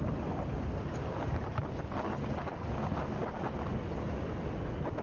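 Jeep running over an off-road dirt and rock trail: steady engine and tyre noise with wind buffeting the microphone, and scattered short knocks.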